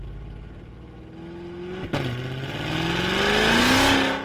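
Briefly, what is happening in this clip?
C8 Corvette's 6.2-litre LT2 V8, breathing through Kooks long-tube headers and green cats, heard from inside the cabin under hard acceleration. The engine note climbs through the revs in two short pulls and one long one, each broken by a quick upshift.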